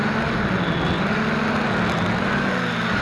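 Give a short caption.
SK450KK2 quadcopter's brushless motors and propellers whining steadily as it flies, the pitch wavering up and down with throttle, heard close from a camera mounted under the frame.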